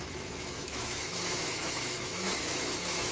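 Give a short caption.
Electric mixer grinder running on high, grinding soaked sabudana (sago pearls) and a little water into a paste.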